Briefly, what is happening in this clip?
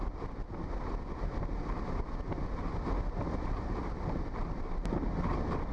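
Strong blizzard wind rushing and buffeting around a moving vehicle, with the vehicle's road and engine noise underneath: a loud, steady, rumbling rush.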